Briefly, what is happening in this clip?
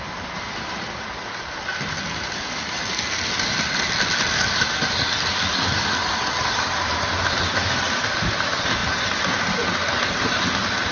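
Model trains running on track.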